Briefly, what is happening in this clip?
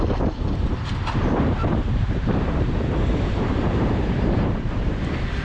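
Riding an electric scooter at speed: steady wind rush on the microphone mixed with the rumble of the tyres on the path.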